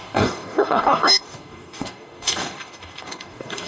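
Scuffs, knocks and rustles of someone clambering over a chain-link fence, with a short vocal sound about a second in.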